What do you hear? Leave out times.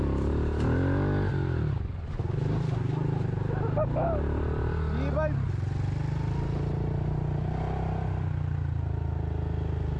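Small dirt bike engine running on a rough track, its pitch stepping up and down as it is ridden, with voices over it in two stretches.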